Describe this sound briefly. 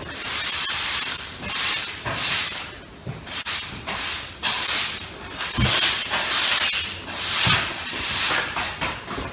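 Broom sweeping debris across a concrete floor: a few long scraping strokes first.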